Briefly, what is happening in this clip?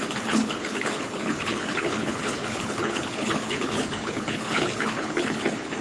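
Steady rain falling, a dense patter of drops.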